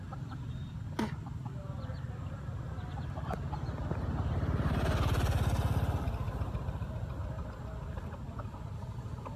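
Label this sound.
rooster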